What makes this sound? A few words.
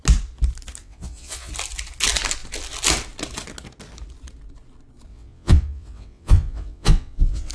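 card pack wrapper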